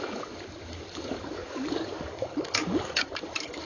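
Small waves lapping and trickling at the lake's edge, with a few short sharp clicks near the end.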